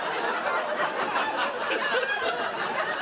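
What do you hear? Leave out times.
Sitcom studio audience laughing, many voices overlapping in a steady wave of laughter.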